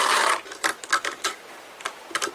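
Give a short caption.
Hand-cranked drum carder turning.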